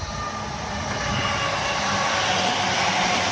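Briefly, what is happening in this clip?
Orange-striped Chuo Line electric commuter train approaching and passing beneath the overpass.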